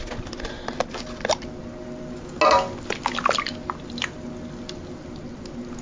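Thick chile sauce poured from a glass jar into a large aluminium pot over meat, dripping and squishing softly, with one louder sudden knock about two and a half seconds in.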